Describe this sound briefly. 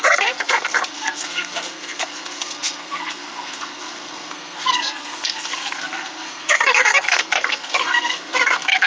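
Dry-erase marker squeaking and scratching on a whiteboard as equations are written, in many short strokes.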